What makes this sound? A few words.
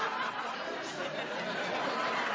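audience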